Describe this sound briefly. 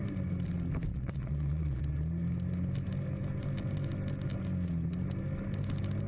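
ATV engine running loud and steady under way on a dirt track, its pitch dipping briefly a few times as the throttle eases off and comes back.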